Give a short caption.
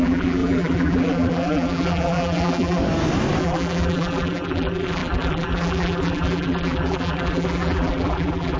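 Kawasaki dirt bike's engine ridden hard around a motocross track, its revs rising and falling over and over through gear changes and throttle on and off.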